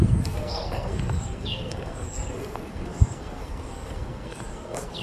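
Birds chirping: short, high, falling chirps about once a second, over a low rumble that eases after the first second, with a single sharp knock about three seconds in.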